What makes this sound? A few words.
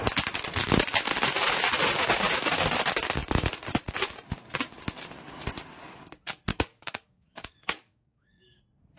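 firecrackers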